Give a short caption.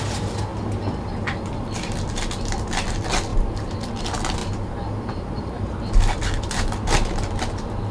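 Trading card packs being opened by hand.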